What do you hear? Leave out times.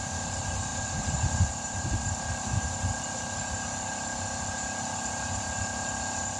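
Tire being inflated through a compressor air hose: a steady hiss and hum of pumped air.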